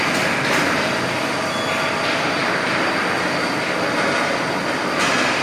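Open-section cold roll-forming line running, steel strip passing through the forming roll stands: a steady, loud mechanical running noise.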